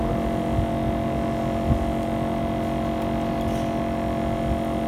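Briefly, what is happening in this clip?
Steady electrical hum of running repair-bench equipment.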